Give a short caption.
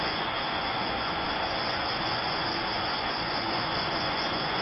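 Crickets chirping steadily, a high even band of sound over a faint constant hiss.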